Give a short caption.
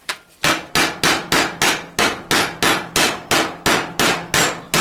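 Ball-peen hammer peening over a steel rivet made from a nail, in a spade's steel handle socket backed by a steel stub axle.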